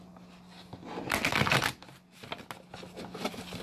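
A deck of Romance Angels oracle cards being shuffled by hand: a sharp tap at the start, a quick burst of card flicks about one and a half seconds in, then soft scattered card sounds.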